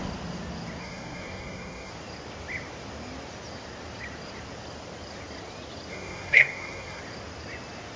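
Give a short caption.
Outdoor nature ambience: a steady faint hiss with a faint high insect trill and a few short bird chirps.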